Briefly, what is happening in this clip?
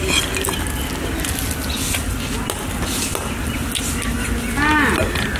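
A long knife chopping raw chicken on a wooden log chopping block.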